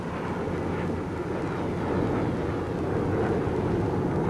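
Massed piston-engined bombers droning overhead, a dense, steady rumble. Near the end a whistle begins, slowly falling in pitch: a bomb dropping.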